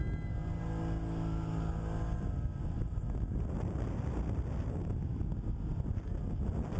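Motorboat running at speed across open water, its engine drone mixed with heavy wind rushing over the microphone.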